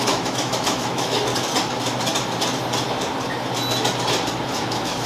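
Workshop kitchen background: a steady low machine hum under a constant run of quick light clicks and clatter.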